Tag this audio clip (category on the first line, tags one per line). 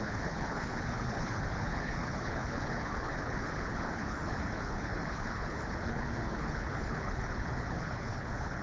Soundscapes > Nature
modified-soundscape
field-recording
raspberry-pi
Dendrophone
data-to-sound
soundscape
sound-installation
artistic-intervention
nature
weather-data
phenological-recording
alice-holt-forest